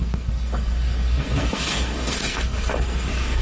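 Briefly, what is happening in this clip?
Footsteps on dry leaf litter and twigs with rustling of vegetation.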